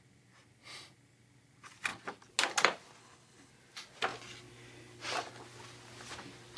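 A few light knocks and clicks of objects being handled and set down on a cluttered wooden dresser, the loudest cluster about two and a half seconds in. A low steady hum comes in about four and a half seconds in.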